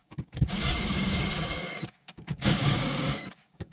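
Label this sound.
cordless drill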